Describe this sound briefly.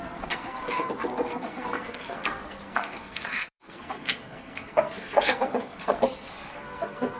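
Gamefowl roosters clucking in their cages, mixed with frequent short sharp clicks.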